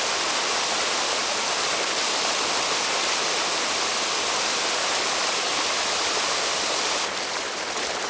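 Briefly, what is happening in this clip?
Water rushing over rock ledges in a woodland creek's waterfalls: a loud, steady rush.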